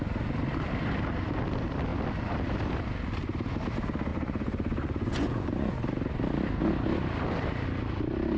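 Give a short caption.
Dirt bike engine running under throttle while riding a rough, rutted dirt trail, heard from on the bike itself.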